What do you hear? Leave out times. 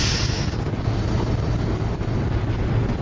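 Steady low rumble of room and microphone noise in a hall.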